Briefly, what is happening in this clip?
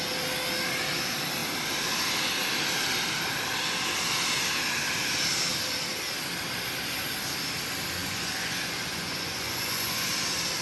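Aircraft engine running.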